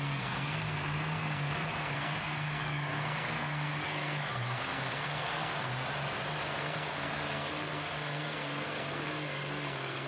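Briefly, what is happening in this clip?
Ford 8000 super stock tractor's diesel engine running flat out under full load while pulling the sled: a loud, steady engine drone over a dense roar.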